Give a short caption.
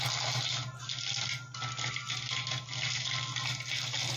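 Small plastic doll accessories clicking, clattering and rustling as a child's hands handle and set them down, over a steady low hum.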